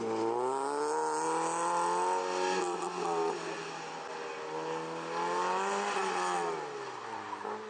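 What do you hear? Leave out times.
Fiat Seicento rally car's engine revving hard and backing off repeatedly as it is driven flat out around a tight course.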